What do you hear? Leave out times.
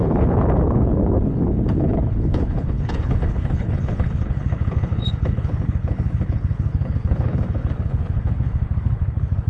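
Kawasaki Vulcan 900 V-twin engine running at low speed.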